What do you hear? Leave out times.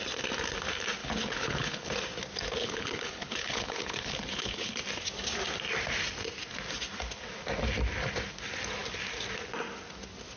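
Hands crushing and crumbling chunks of purple gym chalk topped with cornstarch: a steady run of dry crunching and crackling, with a few dull thuds as pieces break apart.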